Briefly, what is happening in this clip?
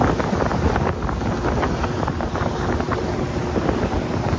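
Wind buffeting the microphone over the steady hum of a motorboat under way, with water rushing past the hull.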